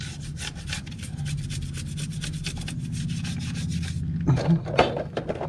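A brush scrubbing the scooter's bare metal CVT crankcase in quick, rapid strokes for about four seconds, then a few scattered scrapes.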